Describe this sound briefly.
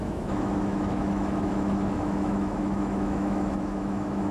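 Queensland Rail electric train heard from inside the carriage as it pulls away from a station.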